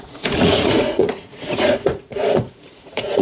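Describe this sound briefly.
Handling noises as a steel wheel and hand tools are worked: irregular rubbing and scraping, broken by several short knocks and clicks.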